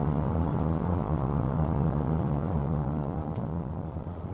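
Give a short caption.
Steady low outdoor rumble with a few short, high bird chirps scattered through it.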